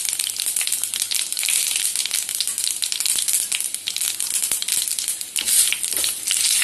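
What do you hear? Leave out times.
Cumin seeds and dried red chillies frying in hot oil in a pan, a rasam tempering: a steady sizzle with dense, irregular crackling and popping.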